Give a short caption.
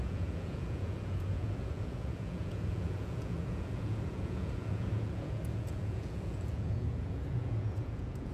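Steady rumble of road traffic, with a few faint clicks.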